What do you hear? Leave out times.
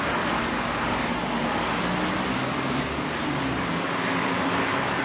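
Steady street traffic noise from cars on a city road.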